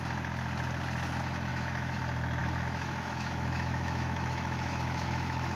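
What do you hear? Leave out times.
Compact tractor engine running steadily under load while driving a PTO flail mower (SICMA TA) through heavy weeds.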